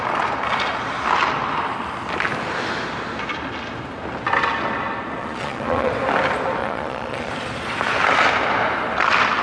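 Hockey skate blades scraping and carving on rink ice, a dozen or so short scrapes, with a few sharp clicks of stick and puck on the ice.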